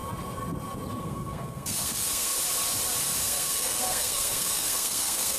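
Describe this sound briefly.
Miniature live-steam locomotive letting off steam.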